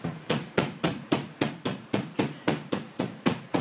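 Mallet tapping a bus window pane into its rubber gasket in quick, even strikes, about four a second. The pane is being seated on a 1963 Bristol Lodekka double-decker.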